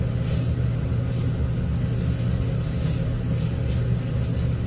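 A steady electric motor hum with a constant hiss over it.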